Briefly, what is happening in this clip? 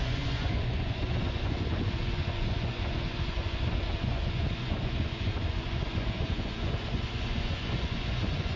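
MV Agusta Turismo Veloce Lusso's three-cylinder engine under hard riding, its note climbing, dropping back and climbing again as it pulls through the revs.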